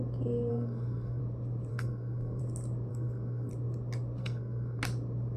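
Sharp clicks and snaps of a cardboard SIM card holder being handled and picked at, about seven in the second half, the loudest near the end, over a steady low hum.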